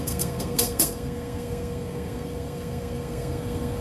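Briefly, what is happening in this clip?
Pot of bitter bolete pieces at a rolling boil: a steady bubbling hiss under a constant hum.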